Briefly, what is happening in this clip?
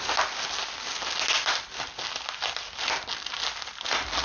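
Plastic bubble wrap crinkling and crackling as hands squeeze and unwrap a bubble-wrapped package.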